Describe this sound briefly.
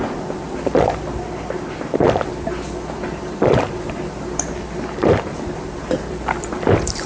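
A person gulping down a drink in long draughts.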